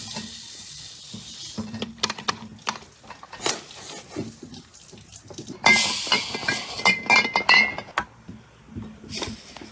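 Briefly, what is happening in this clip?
Granulated sugar poured from a scoop into a glass jar of whole strawberries: two spells of pouring hiss, with many clinks and knocks of the scoop against the glass, one sharper knock ringing briefly late on.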